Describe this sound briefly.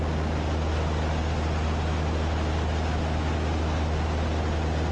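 Cessna 172's piston engine and two-bladed propeller running in flight, a loud, steady drone that does not change.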